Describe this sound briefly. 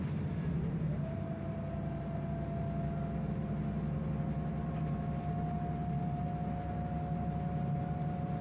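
City bus heard from inside the cabin.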